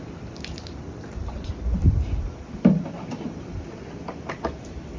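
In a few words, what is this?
knocks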